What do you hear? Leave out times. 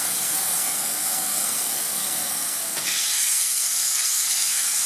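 Steam locomotive 6960 Raveningham Hall, a two-cylinder GWR Hall class 4-6-0, hissing steam loudly.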